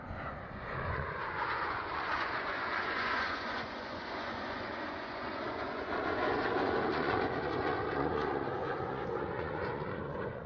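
Red Arrows BAe Hawk jets flying past in formation, a continuous jet noise. It swells about half a second in, and its pitch drops as they pass, about five and a half seconds in.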